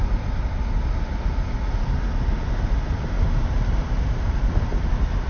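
Road and wind noise of a moving car: a steady, loud low rumble.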